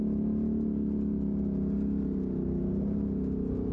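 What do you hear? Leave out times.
Honda CRF450 dirt bike's single-cylinder four-stroke engine running under way at fairly steady revs, its pitch rising and dipping slightly.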